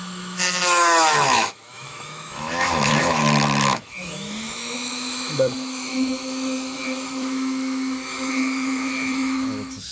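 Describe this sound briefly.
Dremel-type rotary tool with a thin EZ Lock cut-off wheel, cutting an opening through the plastic of a motorcycle Tour-Pak. After a few quiet clicks.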